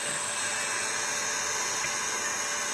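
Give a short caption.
Handheld electric heat gun running steadily, its fan giving a high whine over a rush of blown air as it heats the melted plastic on the motor shaft.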